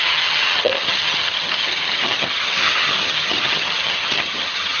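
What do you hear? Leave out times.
A splash of water hitting the hot oil in a wok sets off a sudden sizzle that keeps going as a metal spatula stirs the shredded tuna and chillies, with scattered scrapes and clinks against the pan.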